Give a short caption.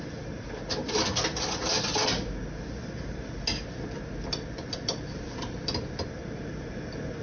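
Scattered light clicks and taps.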